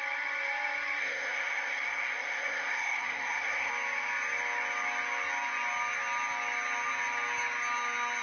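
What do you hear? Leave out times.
Simplex fire alarm horns sounding continuously in a system horn test: a loud, steady buzzing blare that does not pulse or pause.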